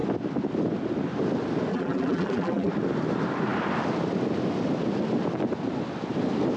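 Steady road and wind noise from a car driving, with wind buffeting the microphone and a brief swell of higher hiss about three and a half seconds in.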